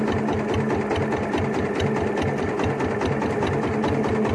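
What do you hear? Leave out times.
Small boat's engine running steadily with a fast, even chatter.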